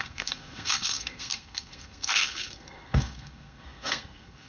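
Spice grinder twisted in short, irregular crunching bursts as salt and pepper are ground onto raw pork ribs, with a single knock about three seconds in.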